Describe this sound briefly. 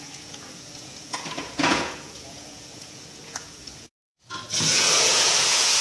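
A tadka of dry red chillies, green chillies, curry leaves and whole spices frying in hot oil in a karahi: a low steady sizzle with two brief clatters.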